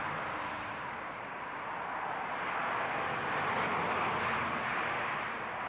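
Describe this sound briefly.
Outdoor background noise.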